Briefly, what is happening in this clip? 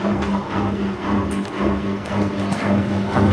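Siemens WM16S790 Extraklasse front-loading washing machine on its spin cycle, running quietly: a steady low hum with a faint motor whine that falls in pitch as the drum slows.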